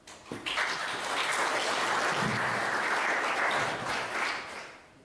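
Audience applauding: it starts abruptly just after the opening, holds steady for about four seconds, then dies away near the end.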